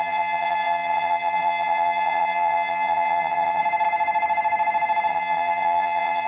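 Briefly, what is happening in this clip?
Shinkansen platform train-approach warning bell: an electric bell ringing in a continuous, rapid, even trill that signals a train is about to arrive.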